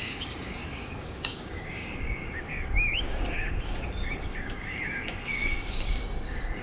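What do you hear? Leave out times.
Small songbirds chirping and singing continuously over a low steady background noise.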